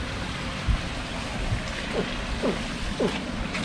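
Steady splashing of water spilling from a spa into a swimming pool, with a soft thump about a second in.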